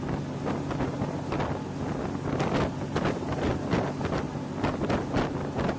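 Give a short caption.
Motorboat engine running at a steady speed, with wind buffeting the microphone in frequent gusts.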